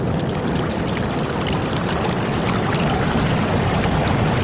Soundscapes > Nature
Mar entre rocas Puchuncavi
Ambient sound of rocks on the sea shore.
Chile, sea, america, rocks, Puchuncavi, Valparaiso, south, field, recording